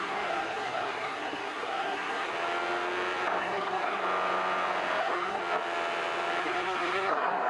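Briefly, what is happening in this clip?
A DC motor spinning a homemade QEG-replica generator, a steady machine whine made of several tones whose pitch drifts slowly.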